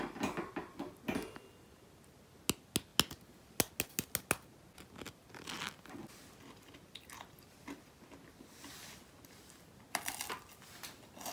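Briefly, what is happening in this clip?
Crisp butter-and-sugar caramelized toast crunching: faint, irregular crunches and crackles, with a few sharper, louder clusters, as when a crisp crust is bitten or broken.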